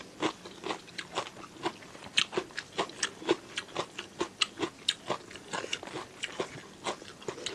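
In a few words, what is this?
chewing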